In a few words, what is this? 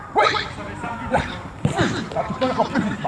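football kick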